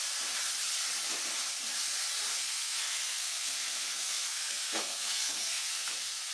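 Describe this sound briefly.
Chicken pieces with onion and spice paste sizzling in a kadai as they are browned with the masala, with a metal spatula scraping and knocking against the pan at irregular moments as it stirs.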